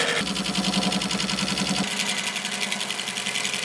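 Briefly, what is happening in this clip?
Robust wood lathe spinning a cast cork-and-resin blank while a gouge cuts into it, a steady motor hum under the scraping of the cut.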